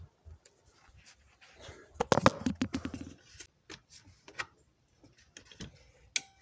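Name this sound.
jump starter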